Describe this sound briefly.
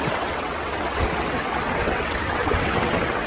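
Creek water rushing steadily, with a few faint knocks.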